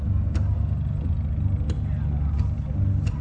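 A large diesel engine idling with a steady low rumble, with a few light footsteps or knocks on a wooden deck.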